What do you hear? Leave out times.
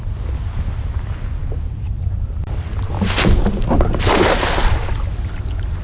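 A cast net being hauled back by its rope to the side of a kayak: water and rope-handling noises over a steady low wind rumble on the microphone.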